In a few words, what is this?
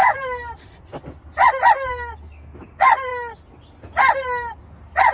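rubber chicken toy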